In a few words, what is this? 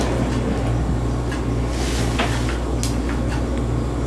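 cat eating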